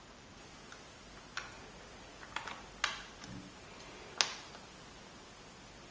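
A few scattered sharp clicks and taps over a low room hiss, the loudest about two thirds of the way in, with a soft low thump among them.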